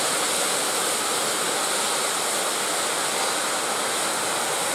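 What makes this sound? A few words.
ocean waves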